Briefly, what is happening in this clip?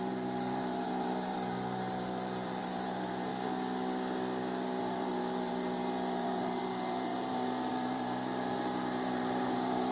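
Small portable petrol generator engine running at a steady speed.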